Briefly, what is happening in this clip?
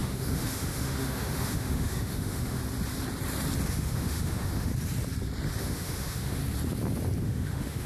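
Wind buffeting the microphone over the steady rush and splash of a boat's bow wave cutting through open sea, with a faint low hum beneath.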